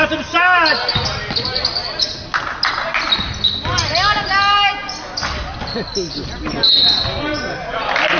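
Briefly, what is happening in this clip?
Basketball game in a gym: the ball bouncing on the hardwood court amid players' and spectators' voices, echoing in the large hall.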